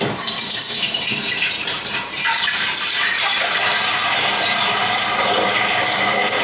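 Hydrogen peroxide pouring steadily from a plastic bottle into a large glass Erlenmeyer flask, a continuous splashing fill.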